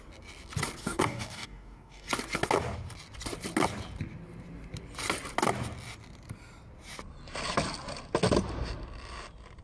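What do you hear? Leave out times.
Skateboard tail popping and wheels slapping back down on asphalt during repeated standing ollie attempts.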